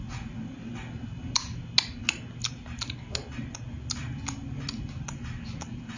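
Sharp, irregular clicks and taps, about a dozen of them from about a second in, as a puppy scrambles at a plastic stool on a tiled floor: claws and teeth on plastic and tile. A steady low hum lies underneath.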